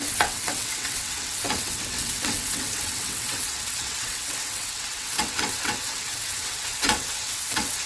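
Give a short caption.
Eggs and leek frying in a non-stick pan with a steady soft sizzle, while a wooden spatula stirs and scrapes them against the pan.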